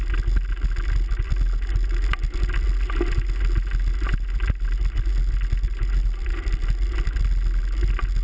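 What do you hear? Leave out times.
Mountain bike rolling over loose gravel, picked up through a handlebar-mounted GoPro: a heavy low rumble of mount vibration with dense, irregular crunching and rattling from the tyres and bike on the stones.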